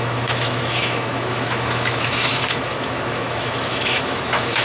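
Sketchbook pages being turned and smoothed by hand: soft paper rustles and brushes, with a few light ticks near the end, over a steady low hum.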